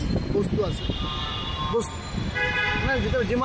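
Vehicle horns honking in street traffic: one held honk about half a second in and a second about two seconds in, over steady traffic noise.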